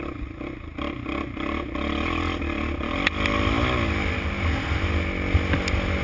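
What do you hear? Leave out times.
Kawasaki KFX 400 quad's single-cylinder four-stroke engine revving up and easing off again and again while it is ridden along a dirt track, heard from onboard. Wind noise and the rattle and knocks of the quad over rough ground run under the engine.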